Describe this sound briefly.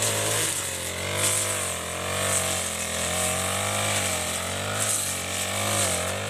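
Four-stroke backpack brush cutter running continuously while cutting tall grass and weeds, its engine pitch rising and dipping as the cutting head works through the growth.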